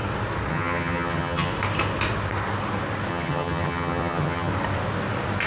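A few sharp, light clicks and taps from the 12 V charger adapter and its wires being handled, a cluster about one and a half seconds in and one or two more near the end, over a steady low hum.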